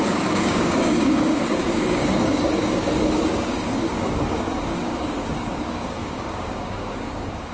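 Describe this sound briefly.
Iarnród Éireann 22000 Class InterCity Railcar, a diesel multiple unit, moving past with its underfloor diesel engines running.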